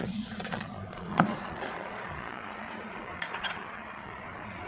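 A few sharp clicks and knocks of a screwdriver and hands against a car's plastic interior trim, the loudest about one and a half seconds in and a quick pair near the end, over a low steady hum.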